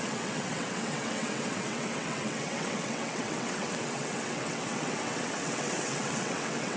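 A large waterfall in heavy spate, giving a steady, even rush of falling water heard from well above it. It is swollen with an unusual volume of muddy floodwater.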